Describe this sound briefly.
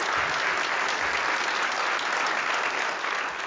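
A large audience applauding.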